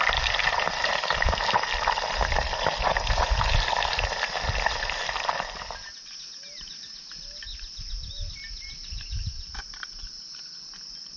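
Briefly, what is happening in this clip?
Small lambari fish frying in hot oil in a cast-iron pot over a campfire.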